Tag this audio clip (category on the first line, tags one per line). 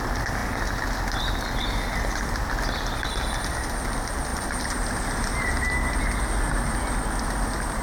Soundscapes > Nature
artistic-intervention
Dendrophone
raspberry-pi
weather-data
modified-soundscape
soundscape
phenological-recording
sound-installation
natural-soundscape